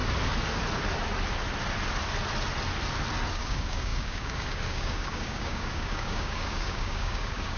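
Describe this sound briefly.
Off-road vehicle driving over a wet, muddy track: a steady engine rumble with tyre and road noise.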